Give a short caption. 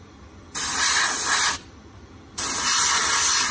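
Gravity-feed airbrush spraying paint in on-off bursts of hiss as the trigger is worked: two short bursts.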